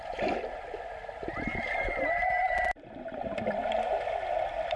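Muffled underwater pool sound heard through an action camera's waterproof housing: steady bubbling and gurgling water, with a drawn-out muffled tone about halfway through. It cuts off abruptly just before the middle and resumes a moment later.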